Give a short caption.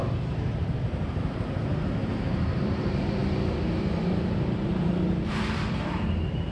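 Honda Vario 110 carburetted scooter's single-cylinder four-stroke engine running.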